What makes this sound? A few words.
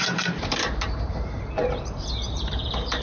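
ratchet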